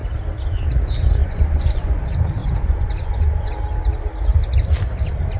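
Outdoor ambience: a steady, uneven low rumble of wind on the microphone, with small birds chirping on and off.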